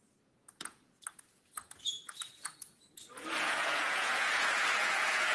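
A short table-tennis rally: a quick run of sharp clicks as the plastic ball hits the rackets and table, with a few shoe squeaks on the court floor. About three seconds in, the crowd breaks into loud cheering and applause for the won point, which cuts off abruptly.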